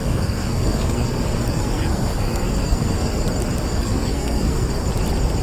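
Steady insect chorus, crickets by the sound of it, trilling high and continuous over a low, even rumble.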